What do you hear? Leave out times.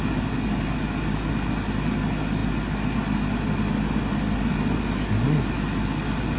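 A 2.5-ton Goodman air conditioner condensing unit running steadily in cooling: a constant hum with several steady low tones under an even rush of air from its fan.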